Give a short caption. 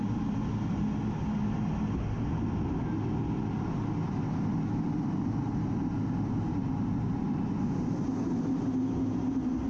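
Steady cockpit noise of an A-10 Thunderbolt II in flight: its twin TF34 turbofan engines and rushing air make a constant loud drone. A low hum sits under a hiss, and the noise swells and eases slightly a few times as the jet manoeuvres.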